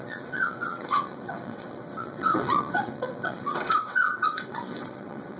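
Four-week-old puppies whimpering and yipping: a string of many short, high-pitched squeaks that bend up and down, the loudest a little past halfway.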